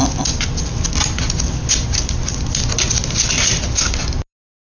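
Irregular small clicks and taps over a low steady hum, cutting off suddenly to silence a little over four seconds in.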